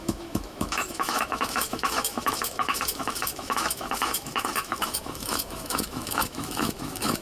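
Stone roller pounding and crushing fresh ginger on a stone grinding slab (shil-nora): a fast run of hard stone-on-stone knocks, sparse at first and denser from about half a second in, stopping suddenly shortly before the end.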